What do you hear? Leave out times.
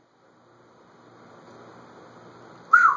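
African grey parrot giving two short calls.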